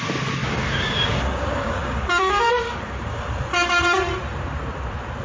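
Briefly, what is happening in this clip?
Multi-tone Indian-style air horn on a semi truck blowing three short blasts, the first stepping up in pitch.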